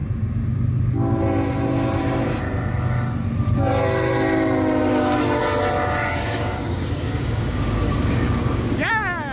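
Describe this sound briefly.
BNSF diesel freight locomotives approaching a grade crossing: a low engine rumble grows steadily louder, and the horn sounds the crossing signal of four blasts, long, long, short, long. The last blast is the loudest and falls slightly in pitch as the lead locomotive reaches the crossing.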